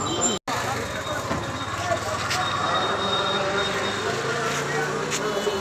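Many voices talking at once over a steady low rumble, the sound cutting out for an instant about half a second in.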